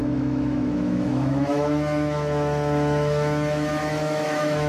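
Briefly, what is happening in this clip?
A 1293 cc A-series Mini racing engine on twin H4 carburettors runs on an engine dyno, heard through the test cell's glass.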